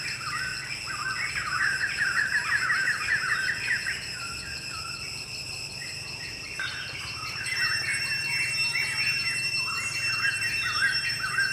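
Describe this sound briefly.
Forest ambience.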